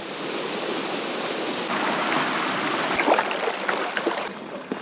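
A shallow ravine stream rushing over flat rocks: a steady wash of running water with small splashes.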